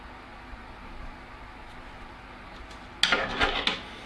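Hands handling a nylon hooklink and small tackle on a table: quiet rubbing and handling noise, then a brief, much louder clatter or scrape near the end.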